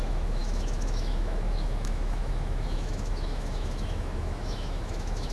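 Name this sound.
footsteps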